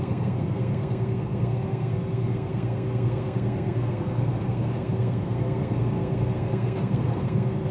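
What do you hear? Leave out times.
Steady road and engine noise inside a moving vehicle's cabin at highway speed: an even low rumble with a faint steady hum on top.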